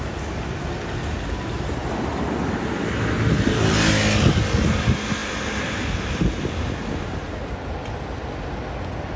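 Steady street-traffic rumble, with one motor vehicle passing close by about three and a half to four and a half seconds in, its engine note falling in pitch as it goes by.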